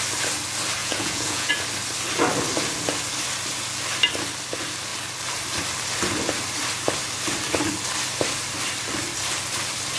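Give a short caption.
Chicken and mixed vegetables sizzling steadily in oil in a metal pan, while a wooden spatula stirs and scrapes against the pan now and then.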